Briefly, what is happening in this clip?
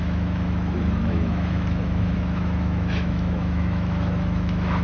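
A motor running steadily with a low, even hum.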